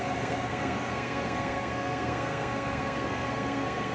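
Steady machine-shop hum from an idle Haas VF-2SS CNC vertical mill, its spindle stopped and its fans and pumps running, with a few faint steady whining tones over a low rumble.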